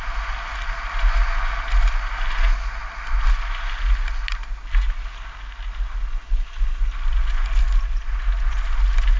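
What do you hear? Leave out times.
Downhill mountain bike on a loose gravel trail at speed: steady tyre crunch and frame rattle under heavy wind rumble on the camera microphone.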